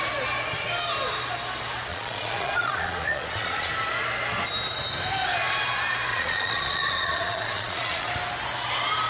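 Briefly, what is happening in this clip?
Busy indoor volleyball hall: many overlapping voices from players and spectators on several courts, mixed with the smacks of volleyballs being hit and bouncing, all echoing in the large hall over a steady low hum.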